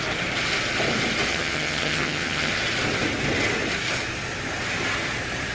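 Battery-powered TrackMaster toy train engines running along plastic track: a steady mechanical running sound of small geared motors.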